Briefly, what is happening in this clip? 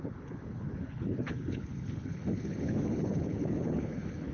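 Wind buffeting an open microphone.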